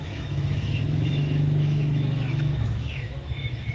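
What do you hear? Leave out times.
A motor engine running with a low, steady rumble.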